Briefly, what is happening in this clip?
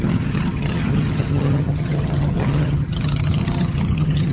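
Motorcycle engines rumbling as several bikes ride slowly past close by.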